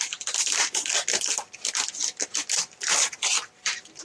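A homemade glitter sheet of dried Mod Podge and glitter crinkling and crackling as it is handled, in quick irregular crackles.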